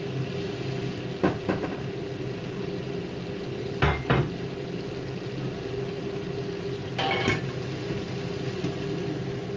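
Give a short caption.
Beef cubes sizzling in a wok, stirred with a wooden spatula that scrapes the pan and knocks against it several times, over a steady hum.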